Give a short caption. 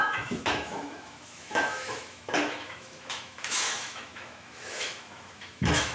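Metal clanking and rattling from a homemade plumbing-pipe yoke squat bar loaded with iron weight plates: the loose pipe fittings and plates knock against each other as the bar is lifted and set back down in bottom-start squats. A series of sharp clanks, some briefly ringing.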